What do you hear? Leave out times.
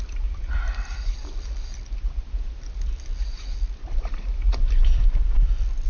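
Sounds aboard a small fishing boat at sea.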